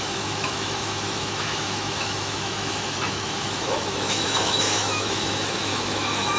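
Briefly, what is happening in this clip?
Finger-jointing machine for wood rods running with a steady motor hum. A few sharp knocks come as the rods are handled and clamped.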